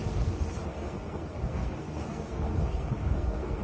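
Foam sponge being pressed and squeezed under water in a glass bowl, under a steady low rumble, with no sharp splashes or knocks.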